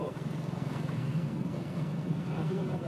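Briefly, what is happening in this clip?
Rumbling wind and handling noise on a handheld phone microphone, loud and uneven.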